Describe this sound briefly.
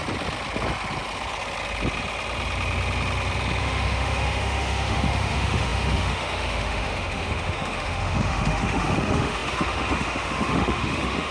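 John Deere 4010 tractor's six-cylinder engine idling steadily, with a few brief louder noises.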